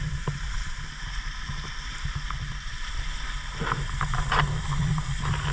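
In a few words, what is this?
seaplane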